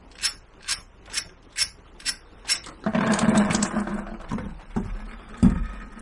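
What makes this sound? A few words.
ratchet wrench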